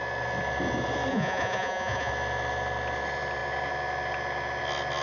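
Buffalo Corp. ECSS electric chainsaw sharpener running, its motor and grinding wheel giving a steady whine. Just before the end the wheel is brought down onto a chain cutter and a harsher grinding begins.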